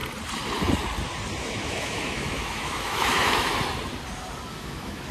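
Small waves washing onto a sandy shore, with one wave swelling up and washing in about three seconds in. Wind rumbles on the microphone underneath.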